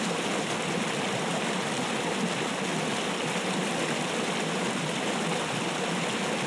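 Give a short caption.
Small snowmelt stream rushing steadily over a short drop, the water churning and splashing into white water.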